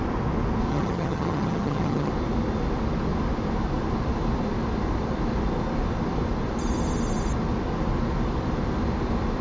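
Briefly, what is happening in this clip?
Steady cockpit noise of a Boeing 737-800 in flight on approach: the constant rush of airflow and engines.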